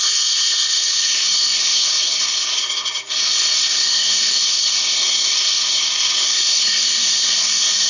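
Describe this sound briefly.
Small homemade model dynamo running as an electric motor, its brass shim-stock brushes rubbing on the commutator: a steady buzzy whir with a high hiss.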